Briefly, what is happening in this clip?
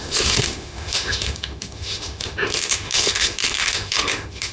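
Dog gnawing a chew bone held in a hand: irregular crunching and scraping of teeth tearing at the chew, in quick scattered strokes.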